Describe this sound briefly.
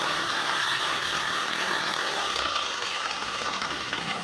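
Ossel P431 corded jigsaw running under load, its blade sawing a curve through a 1.5-inch-thick board of jati Belanda wood.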